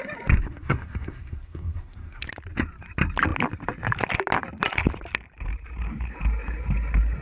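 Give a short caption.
Underwater sound inside a GoPro's waterproof housing as the camera moves through the water and along the seabed: a low rumble of water flow with many scattered knocks and clicks against the housing.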